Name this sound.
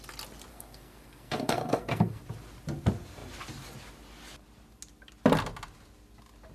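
scrub brush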